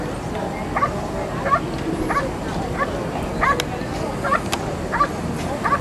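Schutzhund protection dog barking steadily at the helper hidden in the blind, about two barks a second: the bark-and-hold, in which the dog keeps the helper in place by barking without biting.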